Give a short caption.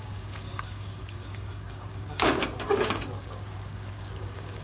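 Bamboo shoots and chicken simmering in broth in a pan, with a steady low hum underneath.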